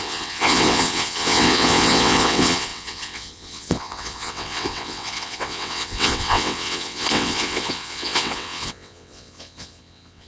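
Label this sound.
weeding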